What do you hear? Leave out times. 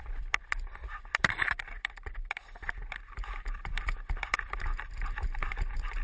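Handling noise from a GoPro camera on a stick held in a running dog's mouth: constant clattering and knocking with a low rumble as the dog bites, shakes and carries it.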